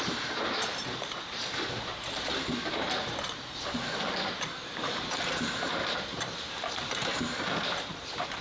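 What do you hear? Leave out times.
Oil filter assembly line machinery running, with frequent irregular metallic clanks and clicks as steel filter canisters and parts move through conveyors and a rotary press table.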